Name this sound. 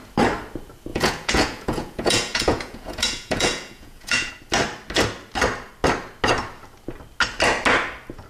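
wood panel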